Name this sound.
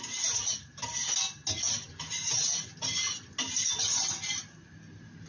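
cooking utensils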